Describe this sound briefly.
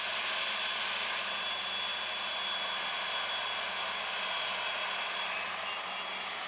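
Tractor and combine harvester running together in a wheat field, a steady engine drone with a few held tones.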